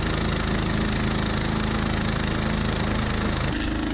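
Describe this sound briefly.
Small single-cylinder four-stroke engine on a longtail mud motor running steadily at speed, pushing a jon boat under load.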